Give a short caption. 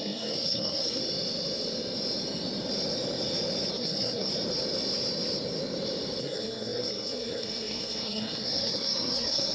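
Homemade propane forge's gas burner running steadily and loudly: a constant rushing hiss of the propane flame firing down into the firebrick chamber.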